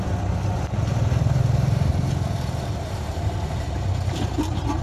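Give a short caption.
Tractor engine running steadily while it works up paddy-field bunds.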